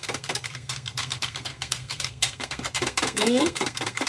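A wire whisk rapidly clicking and scraping against the sides of a plastic measuring jug while it stirs red velvet rice-flour batter, in quick, even strokes.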